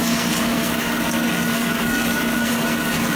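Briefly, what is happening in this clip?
CNC lathe turning a large spinning metal part under flood coolant: a steady hiss of spraying coolant over the constant hum of the spindle drive.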